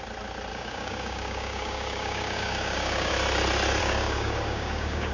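A motor vehicle driving past close by: engine and road noise swell to a peak about three and a half seconds in and then fade, over a steady low engine hum.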